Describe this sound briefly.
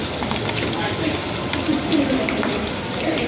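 Background ambience of a busy indoor public space: faint, indistinct voices with scattered small clicks and knocks.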